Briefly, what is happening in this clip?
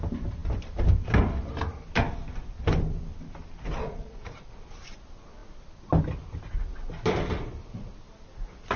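Scattered knocks, clunks and clatter of hand tools being handled at a sheet-metal air handler.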